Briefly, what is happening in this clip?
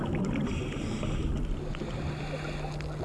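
Scuba diver breathing through a regulator underwater.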